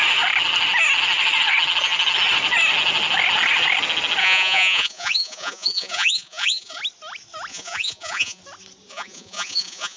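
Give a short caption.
Frog chorus: a dense, steady trilling with many overlapping calls.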